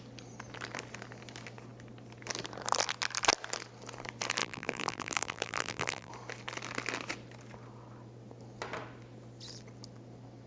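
Crinkling and rustling of handled material with many small clicks, coming in clusters through the middle and a short burst later, over a steady low hum.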